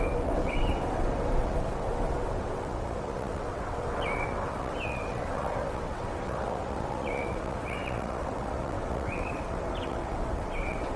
Glorieta, NM, so called USA - GLORIETA summer evening 2
more of the evening.......